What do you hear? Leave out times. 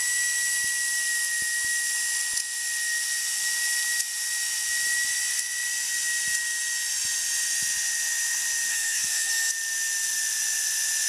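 Small model steam turbine (Karsten Gintschel "Tornado") spinning at high speed: a high, drill-like whine over a steady hiss. The whine sinks slowly in pitch.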